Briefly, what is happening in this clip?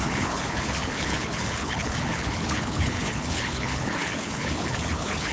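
Mother duck quacking on the water, over a steady outdoor hiss.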